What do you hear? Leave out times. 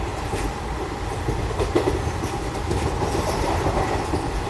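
Passenger train coach running along the track.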